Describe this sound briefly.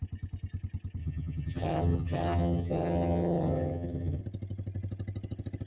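Suzuki R150 motorcycle's single-cylinder four-stroke engine running just after an oil change.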